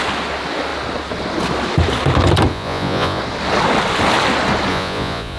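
Small lake waves washing against the shore and a fishing boat's hull in a steady rush. About one and a half seconds in comes a quick cluster of knocks and clatters, the loudest sound here, as things are handled in the boat.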